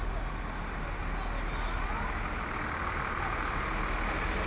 Jianguo Rd., Jungli City, Taoyuan County - Selling sound
Selling sound, Traffic noise, Sony PCM D50 + Soundman OKM II